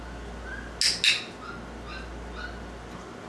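A dog-training clicker snapping twice in quick succession (press and release), sharp and loud, marking a young Border Collie puppy's correct behaviour. Faint short high squeaks come and go around it.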